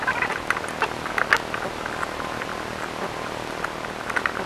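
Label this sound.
impact wrench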